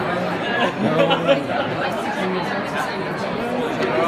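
Indistinct chatter of many people talking at once, with one nearer voice coming up louder for a moment about a second in.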